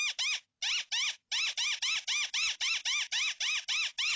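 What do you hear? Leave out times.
White-browed crake calling.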